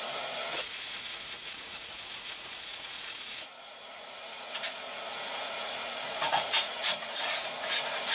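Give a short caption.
MIG welder arc crackling and hissing in short runs as steel box-section is tack-welded, with clinks of the steel piece being handled and repositioned between welds.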